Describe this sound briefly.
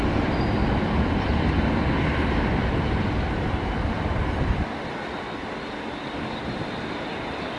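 Boeing 787-8's GEnx-1B turbofan engines at take-off power during the take-off roll.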